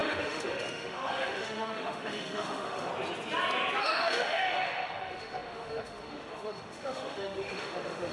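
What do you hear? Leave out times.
Futsal game in a reverberant sports hall: players calling out to each other.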